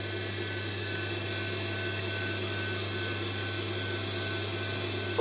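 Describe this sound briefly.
Steady electrical mains hum with faint high-pitched tones above it; no clear sound of the fabric handling.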